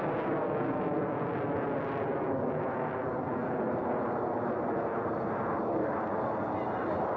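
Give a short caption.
CF-188 Hornet (CF-18) fighter's twin jet engines running in afterburner during a fly-past: a loud, continuous roar.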